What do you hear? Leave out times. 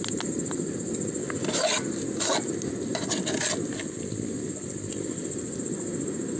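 A steady low rushing noise with a few light clicks and clatters scattered through it.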